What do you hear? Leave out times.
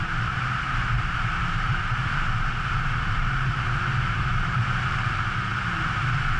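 2013 Scion FR-S's 2.0-litre flat-four engine running at road speed, its note shifting up and down a few times, under a steady rush of wind and tyre noise.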